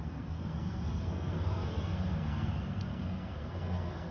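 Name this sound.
background noise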